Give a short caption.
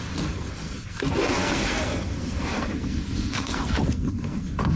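Water sloshing and splashing around a kayak.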